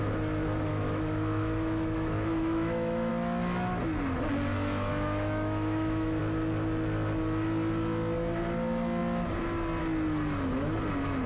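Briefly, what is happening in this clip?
Porsche 911 Group 4 race car's air-cooled flat-six engine at full throttle, heard from inside the stripped cabin. It holds high revs, and its pitch drops and climbs back several times at gear changes and corners.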